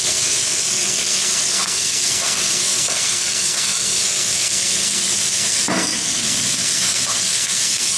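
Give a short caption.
Diced onion, chicken thigh and chorizo frying in hot olive oil in a steel paella pan, with a steady sizzle. A spatula stirs the pan, scraping and knocking against it now and then.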